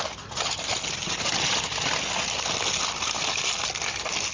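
Aluminium foil crinkling steadily as it is peeled off a cast-iron pan, with a dense crackle throughout.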